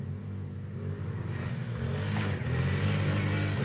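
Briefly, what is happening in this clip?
ATV engine riding toward the listener, its pitch rising and falling again and again with the throttle.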